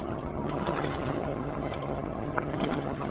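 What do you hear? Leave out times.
Trax e-bike riding over a rough dirt trail: wind rushing over the microphone and tyre rumble, broken by frequent short knocks and rattles as the bike jolts over bumps.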